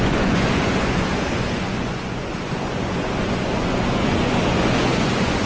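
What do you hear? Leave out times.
Rushing river water: a steady rush of whitewater rapids.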